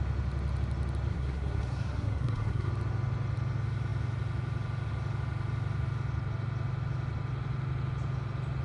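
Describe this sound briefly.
Inside a DAF SB4000 bus with Jonckheere body on the move: a steady low engine drone and road rumble.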